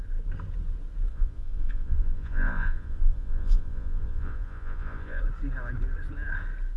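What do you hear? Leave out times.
A man laughs.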